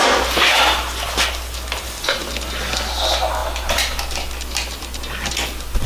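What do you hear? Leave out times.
Pneumatic brad nailer firing three sharp shots into willow rods.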